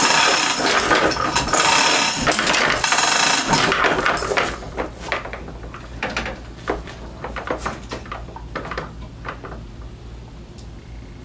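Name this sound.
metal rattling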